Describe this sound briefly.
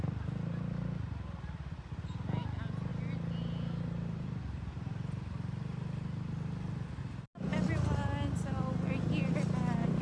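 Motorcycle engine running steadily while riding, heard from on the bike, under a person's voice.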